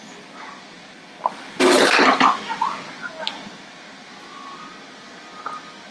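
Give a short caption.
A woman's wordless throat and mouth sounds as she downs a blueberry-ginger wellness shot and reacts to its taste.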